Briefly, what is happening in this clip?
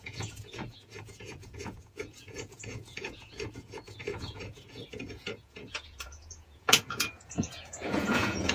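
Small clicks, knocks and scraping of metal lathe parts being unbolted and handled while a mini lathe's carriage and cross-slide are dismantled.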